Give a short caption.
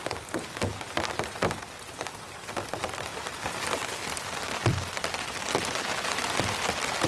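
Steady rain.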